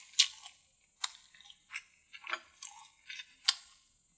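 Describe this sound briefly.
Close-miked eating of a chicken drumstick: irregular wet chewing, lip-smacking clicks and small crunches.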